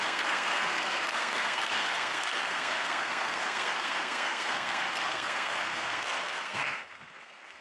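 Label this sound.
audience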